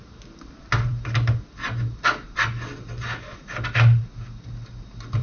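Small scale-model seat parts being handled and fitted by hand on a desk: a run of light clicks and scraping rubs with dull bumps, starting about a second in.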